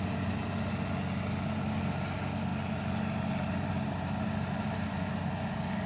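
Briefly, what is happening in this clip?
John Deere 7800 self-propelled forage harvester chopping maize under load, its engine and cutterhead running steadily as it blows the crop into a trailer driven alongside.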